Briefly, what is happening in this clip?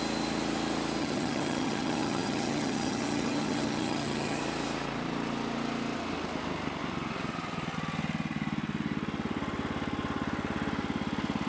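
Portable band sawmill with its engine running steadily.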